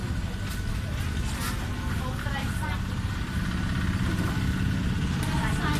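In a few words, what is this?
voices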